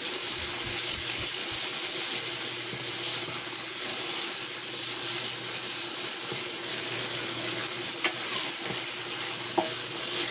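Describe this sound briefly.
Chicken and pork pieces sizzling steadily as they are sautéed in a frying pan. They are stirred now and then, with a few sharp knocks of the utensil against the pan.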